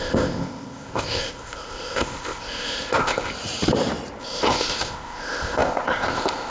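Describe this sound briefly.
Footsteps and scrambling over loose slate rubble.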